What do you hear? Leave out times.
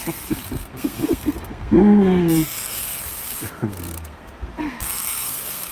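Heavy sturgeon fishing reel ratcheting in bursts with short breaks, under load from a hooked fish pulling the bent rod.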